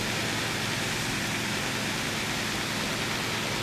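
Steady faint hiss of room tone, with no distinct sound event.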